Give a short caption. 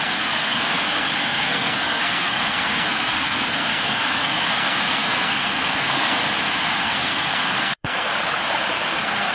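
Small rocky forest stream running steadily, a continuous rushing of shallow water over stones.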